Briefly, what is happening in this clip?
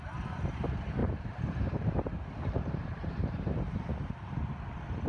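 Street traffic in slow, congested flow heard from within it.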